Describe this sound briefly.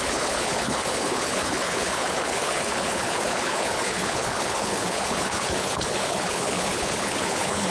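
Shallow stream running over rocks in a steady rush, with a few brief knocks scattered through it.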